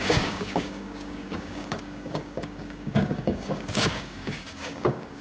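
A handful of knocks and clicks from hands handling the boat's deck fittings as the livewell lid is opened, the loudest right at the start, over a faint steady hum.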